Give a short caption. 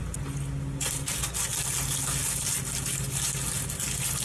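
Hands working homemade borax slime.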